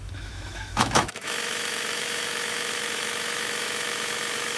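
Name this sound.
sewing machine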